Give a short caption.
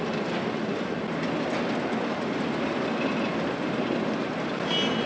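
Asphalt milling machine at work, a steady grinding mechanical noise of the machine and its conveyor dropping milled asphalt into a dump truck, growing gradually louder.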